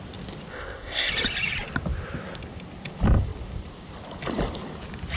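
Sounds on a small fishing boat on the water: two short spells of splash-like hissing and a dull thump about two and a half seconds in, the loudest sound, followed by a lighter knock.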